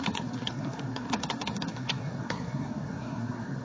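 Wooden chopsticks clicking lightly and irregularly against ceramic plates and a bowl while picking up and placing broccoli, over a steady low hum.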